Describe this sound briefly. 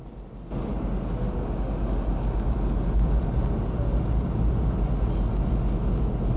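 Airliner cabin noise on approach.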